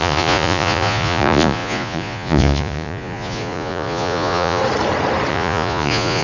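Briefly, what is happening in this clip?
Twin outboard motors running steadily under way, with water and wind hiss.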